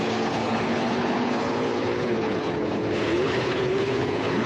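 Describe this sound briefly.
Drag-racing car engines running loud: a dense, steady rumble.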